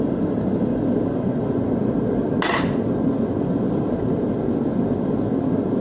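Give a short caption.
Set hammer struck with a hand hammer on a hot steel skillet blank, setting down the line around the pan's bottom.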